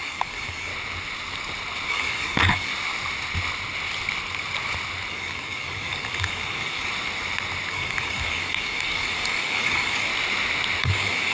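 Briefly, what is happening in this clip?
Whitewater rapids rushing around a kayak running a river gorge.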